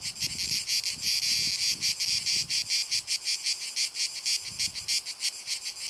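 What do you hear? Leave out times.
Male Cicada orni cicadas singing: a fast, even train of rasping pulses, high-pitched and loud.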